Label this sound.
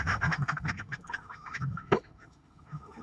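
duck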